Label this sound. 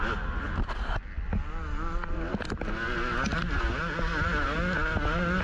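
dirt bike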